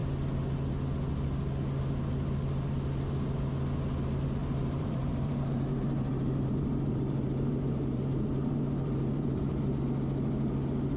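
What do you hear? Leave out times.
Helicopter in flight: a loud, steady drone of engine and rotors, with a strong constant low hum that stays level throughout.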